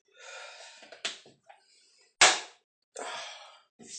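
Short, breathy exhaling hisses from a person with a couple of light clicks, and one loud, sharp smack about two and a half seconds in.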